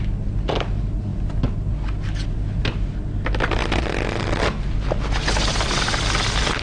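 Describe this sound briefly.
Tarot cards being shuffled by hand: scattered soft taps and slides.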